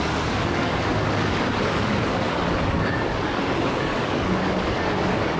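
Mountain headwater stream rushing, a steady, even noise of flowing water.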